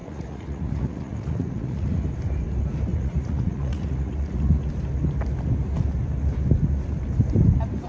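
Low wind rumble on a body-worn camera's microphone, growing louder about half a second in, with faint regular ticks about twice a second from walking steps.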